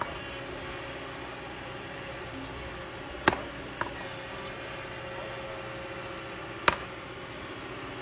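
Kobelco excavator's engine running steadily as it digs a rocky hillside, with sharp metallic clinks of metal striking stone, the loudest about three and a half and six and a half seconds in.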